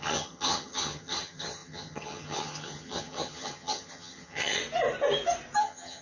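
A person laughing quietly, first in soft breathy snickers several times a second, then a few voiced giggles about five seconds in and a louder breathy burst of laughter near the end.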